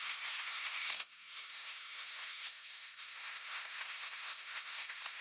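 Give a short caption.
Clockwork motor of a plastic wind-up polar bear toy running, a dense whirring with fast fine ticking as it walks and rolls its ball along the floor.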